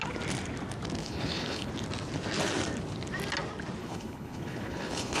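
Handling sounds of an angler playing a hooked kokanee on a rod and reel from a kayak: swells of rustling noise, the loudest near the end, and a few sharp clicks.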